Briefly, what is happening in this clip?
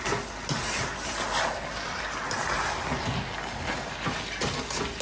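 Beef and red and green capsicum stir-frying in a non-stick wok: a steady sizzle, with irregular scrapes and taps of a plastic spatula stirring and tossing the food against the pan.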